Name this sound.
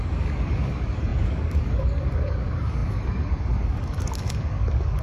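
vehicle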